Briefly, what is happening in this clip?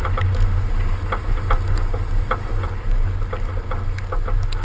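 A BMW 335d driving over packed snow, heard from a camera on its outside: a heavy low rumble of wind and tyre noise with a steady patter of snow and ice ticking against the body.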